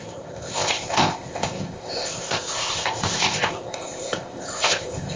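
Hand kneading wet wheat-flour dough in a stainless steel bowl: irregular rubbing and squishing of the dough, with a few sharp knocks against the metal bowl.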